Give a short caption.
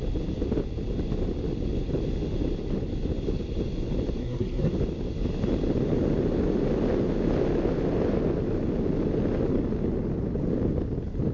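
Airflow buffeting the microphone of a camera mounted on a hang glider's wing in flight: a loud, steady, low rushing wind noise.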